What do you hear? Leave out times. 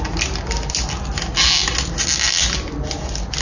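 Crinkling of a foil booster-pack wrapper.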